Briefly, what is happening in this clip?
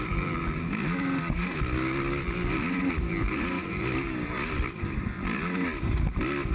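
A 450-class race quad's single-cylinder four-stroke engine running hard, heard close from the rider's helmet. Its pitch climbs and drops again and again as the throttle opens and closes and the gears change.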